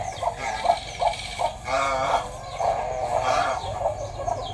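Chickens clucking, with short calls repeated throughout, and chicks peeping high over them. A quick run of pulsed clucks comes about two seconds in.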